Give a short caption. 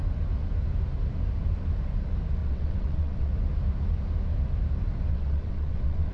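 A ferry's engines running with a steady, deep rumble and a faint low hum, heard from the open deck.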